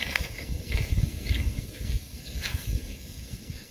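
Small plastic toy wheel loader pushed by hand through dry dirt: its bucket and plastic wheels scrape and crunch the soil in a series of short scratches.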